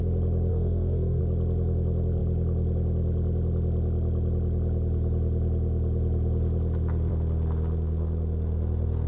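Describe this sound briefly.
Fiat 500 Abarth's 1.4-litre turbocharged four-cylinder idling steadily through a catless downpipe and a Ragazzon cat-back exhaust with twin mufflers, heard from inside the cabin.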